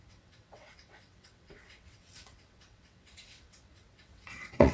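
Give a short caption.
Spoon scraping sponge-cake batter out of a mixing bowl into a baking pan.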